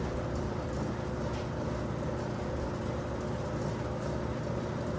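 A steady low mechanical hum with a few faint clicks.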